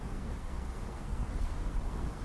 George Washington Hwy, Clayville, RI, USA - Singing tree in a windstorm
A singing tree in heavy wind. You can also hear Rhoda the puppy sniffling around, a small bell or fence from a nearby house in this otherwise very quiet nature area. It was moments before a heavy rainstorm passed through the area, very windy and you can hear some small raindrops before the deluge. Recorded with Olympus LS-10 and LOM mikroUši
Rhode Island, United States, 28 March, 11:30